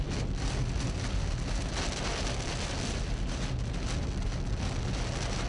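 Heavy wind-driven rain pelting a car's windshield and body, heard from inside the car as a loud, dense hiss with a constant low rumble underneath.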